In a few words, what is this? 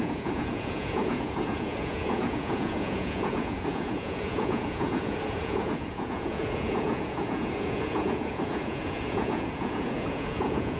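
train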